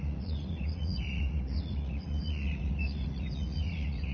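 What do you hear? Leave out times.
Small birds chirping on and off over a steady low hum of city background noise.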